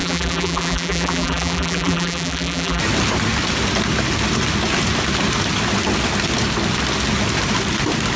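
Hail falling hard onto a concrete walkway, brick step and garden bed: a steady dense hiss of hits, with many sharp individual hailstone clicks.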